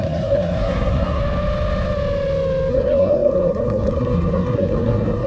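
Brushless motors and 7-inch propellers of an iFlight Chimera 7 Pro FPV quadcopter whining in flight, the pitch easing slowly downward, over a low rumble of wind on the onboard camera.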